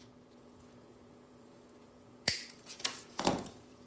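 Wire cutters snipping off the tail of a plastic zip tie: one sharp snap about two and a half seconds in, followed by a few softer handling sounds.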